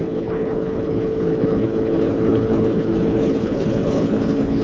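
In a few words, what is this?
machinery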